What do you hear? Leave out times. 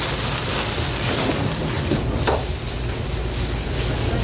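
Egg and rice sizzling in a hot wok while a ladle stirs and tosses the fried rice, with short scrapes and knocks of the metal ladle against the wok, over a steady low rumble.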